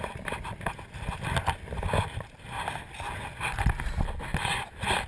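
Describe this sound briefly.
Wading through shallow water: irregular splashing and sloshing steps.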